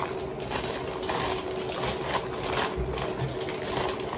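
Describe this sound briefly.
Thin plastic disposable gloves crinkling as hands knead and squeeze a ground-beef meatloaf mixture.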